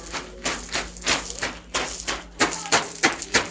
Sound effects > Human sounds and actions
FEETHmn-Samsung Galaxy Smartphone, MCU Running, Rocky Road Nicholas Judy TDC
Running on rocky road. Recorded at Hanover Pines Christmas Tree Farm.